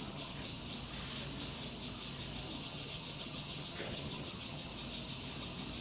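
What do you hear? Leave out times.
Steady high-pitched chorus of insects, shrilling without a break with a fine rapid pulse, over a faint low steady hum.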